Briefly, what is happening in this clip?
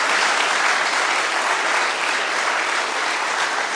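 Audience applauding.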